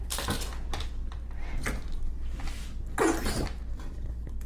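Orange fart putty being pressed down into its plastic tub, pushing out about six short, fart-like bursts of air, the strongest nearly three seconds in.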